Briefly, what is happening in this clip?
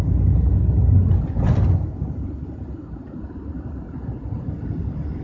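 Low rumble of a car driving, heard from inside the cabin, swelling and easing.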